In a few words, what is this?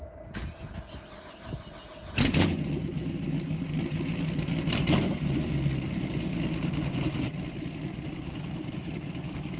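engine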